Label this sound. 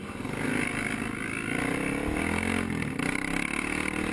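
motorcycle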